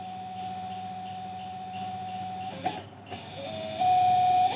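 Tian Hong 550-watt sewing-machine servo motor running with no load, giving a steady electric whine. About three seconds in the whine breaks briefly with a click, then steps up in pitch and gets louder as the motor's speed is raised on its control box.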